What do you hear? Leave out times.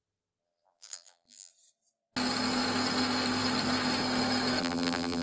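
Metal lathe running and machining a round metal bar with a cutting tool: a steady motor hum under a cutting whine.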